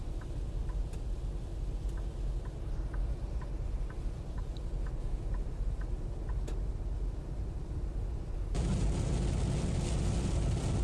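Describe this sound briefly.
Steady rumble of a Kenworth T680 semi truck's engine and tyres on a wet highway, heard from inside the cab.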